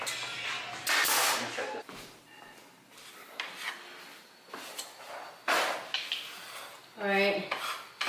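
A pneumatic nail gun fires once about half a second in: a single sharp crack with a short ring-out as it drives a nail into a shiplap board. After it come faint light clicks and scrapes, and a brief voice near the end.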